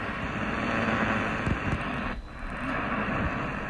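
AM medium-wave static and hiss from the Eton Field BT Grundig Edition radio's speaker while it is tuned across the band. The noise drops out briefly about two and a half seconds in as the tuning steps from 729 to 738 kHz, where the station comes in weak, far below its usual strength.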